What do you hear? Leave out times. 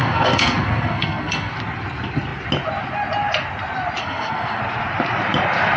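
A metal tire lever clicking and scraping against a motorcycle's spoked wheel rim as the tire bead is pried over it. There are a few sharp clicks.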